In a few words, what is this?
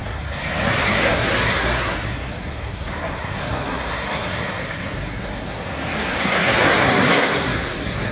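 sea waves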